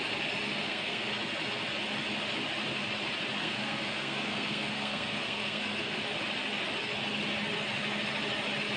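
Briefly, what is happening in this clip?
Cummins 6BT inline-six diesel engine running steadily at constant speed, driving a newly fitted belt over its pulleys with the belt tensioner removed.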